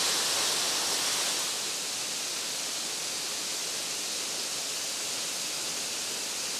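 Steady rushing of a waterfall, a constant even hiss of falling water that dips slightly about one and a half seconds in.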